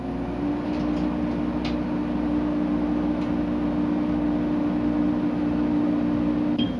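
Microwave oven running with a mug inside: a steady hum that rises slightly in pitch about half a second in, then holds. The hum cuts off near the end with a brief high blip.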